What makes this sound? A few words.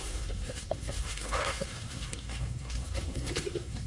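chicken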